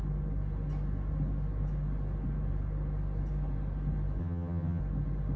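Steady low hum in a small room. A few faint, brief scratches of a marker writing on a whiteboard sound over it.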